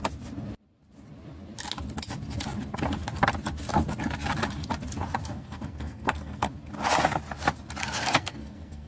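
Cardboard doll box being handled and opened: a run of light knocks, taps and scraping rustles as the end flap is pulled open and the inner tray is slid out, with a louder rustle near the end.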